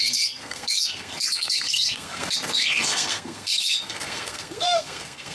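A colony of lovebirds chattering with rapid, shrill chirps, with wings flapping.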